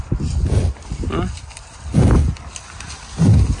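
American bison at close range giving a short, loud breathy grunt, then a lower, softer one about a second later.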